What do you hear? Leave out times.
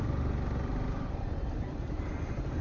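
A sport motorcycle's engine runs steadily while it is ridden along a road, heard from the rider's seat as a loud, continuous low rumble mixed with road noise.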